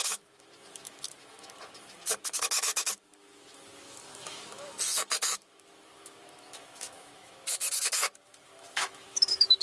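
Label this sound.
cordless drill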